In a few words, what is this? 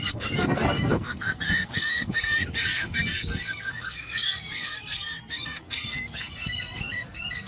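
gull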